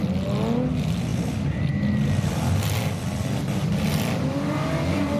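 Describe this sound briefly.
Many compact demolition-derby cars' engines revving up and down together, with repeated sharp metal crashes as the cars ram one another.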